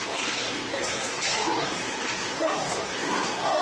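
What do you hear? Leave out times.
Youth ice hockey play in an indoor rink: repeated sharp clacks and knocks of sticks and puck on the ice, with voices shouting, echoing around the arena.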